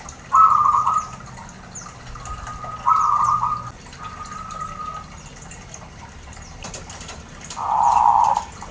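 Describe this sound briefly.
Zebra dove (perkutut) cooing.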